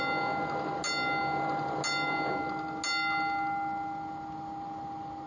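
Level-crossing bell ringing about once a second, four strikes each with a ringing tail, then falling silent about three seconds in as the barrier booms come fully down. A faint steady hum runs underneath.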